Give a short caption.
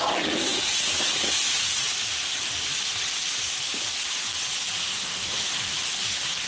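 Sliced onions and spices frying in hot oil in a kadai: a steady sizzle.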